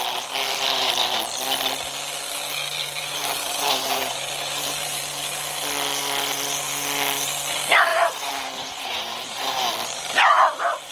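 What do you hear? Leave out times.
Black+Decker electric string trimmer running with a steady motor hum, while a small dog barks at it.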